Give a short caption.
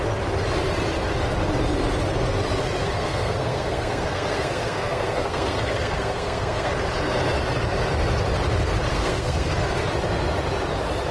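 Long intermodal freight train of trailers and container cars passing at speed, nearly 70 mph: a steady loud rumble with the clickety-clack of wheels over the rails.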